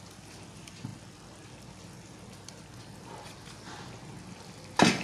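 A steel spoon knocks sharply once against a kadai near the end, with a smaller knock just after, as thick onion-tomato purée is spooned into the pan. Before the knocks there is only a faint steady background.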